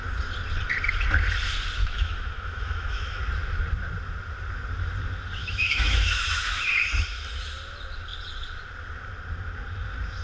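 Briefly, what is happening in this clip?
Kart running steadily with a constant whine.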